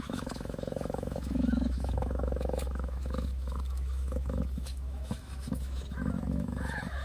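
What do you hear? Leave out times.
Mother cat purring steadily and close up while tending her newborn kitten, the purr swelling louder a few times.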